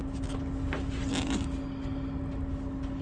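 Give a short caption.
Light clicks and knocks of hand work on a fibreglass deck: an epoxy brush working around the hatch opening and a plywood hatch base being handled. They sit over a steady low rumble.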